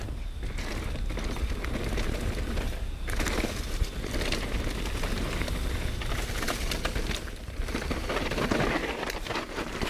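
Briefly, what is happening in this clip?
Mountain bike riding fast down a dirt singletrack: wind buffeting the camera microphone over the crunch and rattle of tyres and bike on the loose, dry trail.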